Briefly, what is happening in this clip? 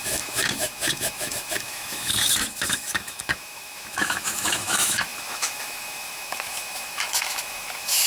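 Hands handling the plastic and metal suspension bogie parts of a 1/6-scale Sherman tank model: irregular clicks, light knocks, scrapes and rattles as wheels and arms are moved and set down, over a faint steady high tone.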